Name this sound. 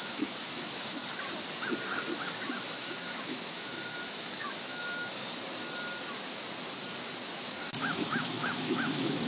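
horse hooves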